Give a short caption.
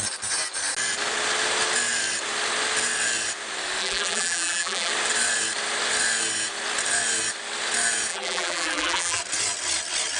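Handheld angle grinder with an abrasive disc grinding a spring-steel knife blade, a steady hissing rasp over the motor's whine. The whine wavers in pitch as the disc is pressed into the steel, and there are several brief breaks.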